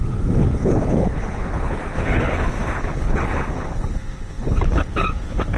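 Strong wind buffeting the microphone over the whine of a small RC electric plane's motor and propeller, its pitch rising and falling with the throttle. A few sharp clicks come about five seconds in.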